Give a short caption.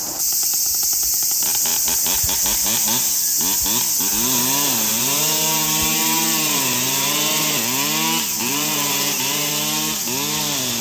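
Two-stroke brush cutter with a nylon-cord head cutting grass.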